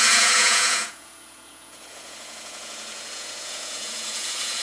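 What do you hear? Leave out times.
Bowl gouge cutting the face of an end-grain cherry bowl blank spinning on a wood lathe.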